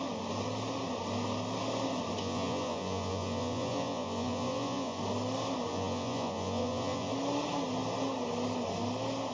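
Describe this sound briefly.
Truck engines working in mud.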